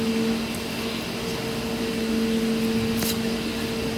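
Steady machine hum, a low drone with a higher tone above it, with a faint brief tick about three seconds in.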